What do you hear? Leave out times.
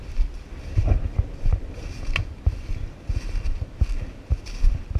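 Footsteps crunching through dry corn stubble.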